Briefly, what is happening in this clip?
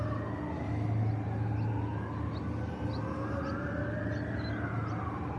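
Emergency vehicle sirens wailing, their pitch gliding slowly up and down in overlapping sweeps, over a steady low hum.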